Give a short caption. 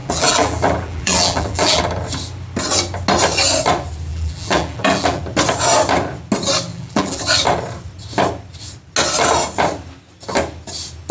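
Slotted steel spatula scraping and stirring bread crumbs against a steel kadhai, with repeated, irregular scraping strokes as the crumbs are lightly roasted in ghee.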